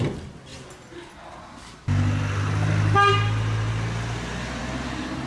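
A vehicle engine running close by, cutting in abruptly about two seconds in and slowly fading, with a short car horn toot about a second later.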